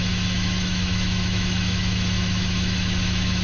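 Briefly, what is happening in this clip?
Water flow noise through a balancing valve held at 200 kPa (2 bar) differential pressure: a steady hiss over a steady low hum.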